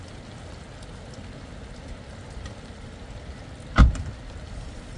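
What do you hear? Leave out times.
Steady noise of rain and wind in a storm, broken by three sharp thumps.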